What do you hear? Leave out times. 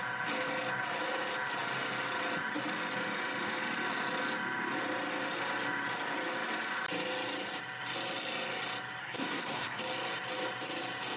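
Wood lathe running with a turning tool cutting into a large spinning wooden blank: a rough, steady scraping over the lathe's steady hum. The cut breaks off for a moment again and again as the tool leaves the wood.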